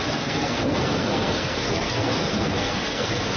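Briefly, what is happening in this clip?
Steady heavy rain hitting a window, with a deep rumble swelling up and fading away several times.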